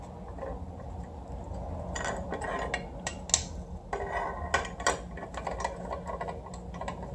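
Hand tools clicking and scraping against a billet aluminium starter bracket and adapter plate on a transmission bellhousing: scattered sharp metal clicks and taps, with a stretch of scraping about two to four seconds in.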